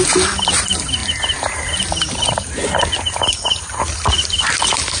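Outdoor ambience with a bird chirping in short high notes that repeat in twos and threes. There are a couple of short low calls just after the start, and scattered small knocks and clicks.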